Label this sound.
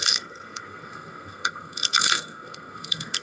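phone handling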